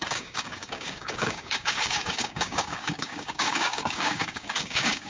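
Brown cardboard mailer box being folded together by hand: a scatter of light, irregular clicks, taps and scrapes as the flaps are bent and tucked into place.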